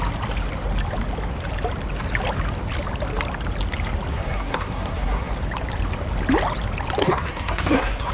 彌陀漁港, Mituo Dist., Kaohsiung City - At the pier
At the pier, Sound of the waves, Construction sound
Zoom H2n MS+XY
Kaohsiung City, Taiwan